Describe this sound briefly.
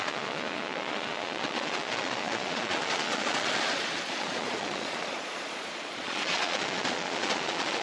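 Small waves breaking and washing up a sand-and-shingle beach.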